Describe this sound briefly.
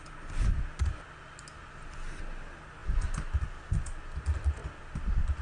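Typing on a computer keyboard: irregular keystrokes in two spurts.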